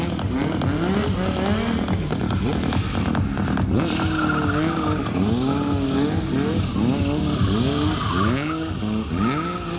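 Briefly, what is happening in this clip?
Stunt motorcycle engine revving up and down again and again as the bike slides in circles, with tyres squealing on the tarmac.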